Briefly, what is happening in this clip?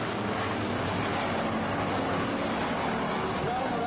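A pack of hobby stock race cars racing on a dirt oval, their engines running hard together in a loud, steady mass of sound, with pitch rising and falling as they go through the turns.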